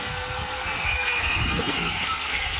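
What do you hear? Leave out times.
Handheld electric power tool running in spells: its motor spins up to a high whine and holds.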